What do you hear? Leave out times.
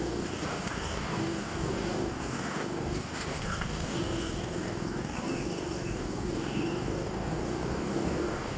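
Onboard sound of a junior go-kart's small engine running hard.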